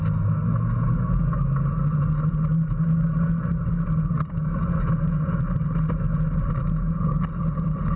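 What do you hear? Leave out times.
Small electric racing car's motor and drivetrain whining as it pulls away.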